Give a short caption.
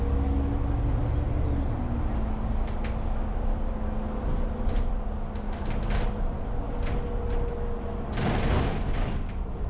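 Inside an Alexander Dennis Enviro400 double-deck bus under way: the diesel engine and drivetrain drone steadily.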